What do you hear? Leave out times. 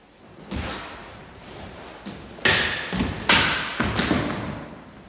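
Japanese sword cutting through rolled-straw tameshigiri targets.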